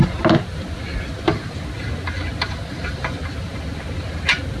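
A handful of short, sharp clicks and taps from screws and a hand tool being handled while the side-cover screws come off a lathe headstock. The two loudest are in the first second, with fainter ones spaced out after.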